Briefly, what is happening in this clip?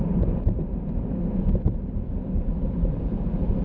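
Wind rushing over the microphone of a cyclist's camera at race speed: a loud, steady low rumble that swells and eases a little.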